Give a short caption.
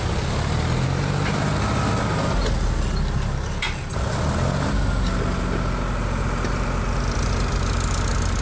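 Diesel farm tractor engine running.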